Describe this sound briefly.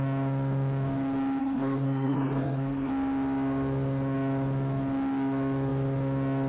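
Propeller airplane engines running at steady power during takeoff: a loud, even drone that holds one pitch, with a low note that wavers in and out.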